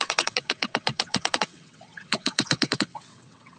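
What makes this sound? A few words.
clicking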